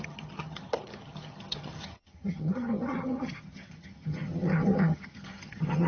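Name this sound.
cat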